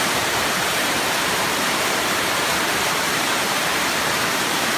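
A rain-swollen creek rushing steadily over rocks and whitewater rapids.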